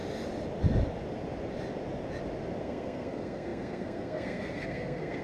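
Steady rushing of a rocky mountain river's rapids, with a single low thump about half a second in.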